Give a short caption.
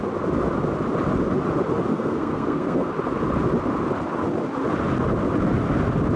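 Steady loud rush of wind buffeting the microphone aboard a moving boat at sea, mixed with water and engine noise.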